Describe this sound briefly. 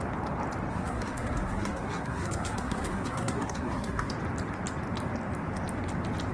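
Opossum eating yogurt: rapid wet smacking and licking clicks of its mouth over a steady background hiss.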